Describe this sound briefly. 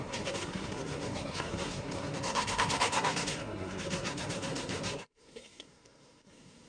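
Rubbing and brushing against a wooden box as a small brush and gloved hands work stain into the oak, over a steady low hum.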